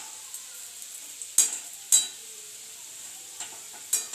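Potato chunks frying in oil in a kadai with a steady low sizzle, while a spatula turns them, knocking and scraping against the pan a few times, loudest twice mid-way and again near the end.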